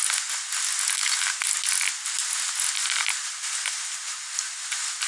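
A sponge loaded with nail polish being dabbed repeatedly onto a plastic phone case over paper towels: a faint, irregular run of small soft taps and crackly rustles.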